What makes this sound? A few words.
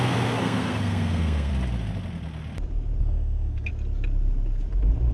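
diesel engine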